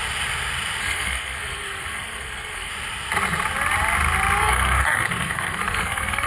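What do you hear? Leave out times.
Airflow rushing over a camera mounted on a radio-controlled model plane in flight, with a low rumble.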